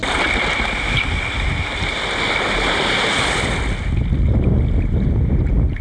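Choppy sea washing around a kayak with wind blowing on the microphone: an even hiss of wind and water at first, turning about three and a half seconds in to a heavy low rumble of wind buffeting the mic.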